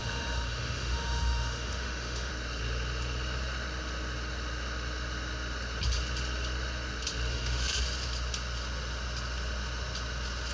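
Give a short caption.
Bobcat E35 mini excavator's diesel engine running steadily under hydraulic load as the boom pushes over a leaning tree, with a few sharp cracks of wood and some short beeps.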